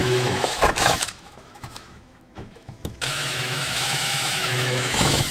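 Makita cordless drill boring out pilot holes to 1/4 inch in a plastic dash tray, motor whirring with the bit cutting through. The first hole finishes about a second in, and after a short pause the second hole is drilled until near the end.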